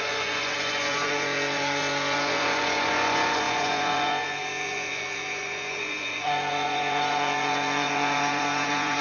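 Electric hand planer running and shaving wood: a steady motor whine over a rushing cutting noise. The level and tone dip about four and a half seconds in and pick up again about two seconds later.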